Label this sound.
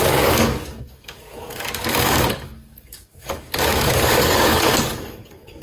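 knitting machine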